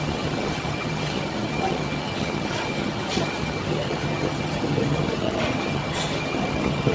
W Mt Royal Ave, Baltimore, MD - MICA Store
The back of the MICA art supply store.